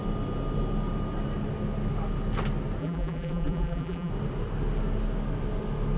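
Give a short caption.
Steady running noise of an R42 New York subway car heard from on board.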